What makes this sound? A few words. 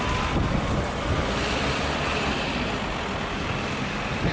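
car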